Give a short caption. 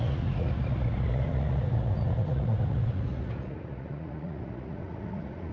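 An alcohol-burning light super stock pulling tractor engine runs at full throttle under sled load. Its pitch climbs and wavers.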